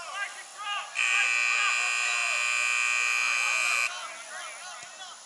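A timekeeper's horn gives one steady, high-pitched blast of about three seconds, starting a little under a second in and cutting off sharply: the rugby sevens signal that time is up. Spectators shout before and after it.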